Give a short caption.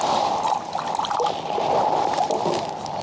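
Water gurgling and slapping against a plastic kayak hull, with scattered small splashes from a hooked bream at the surface.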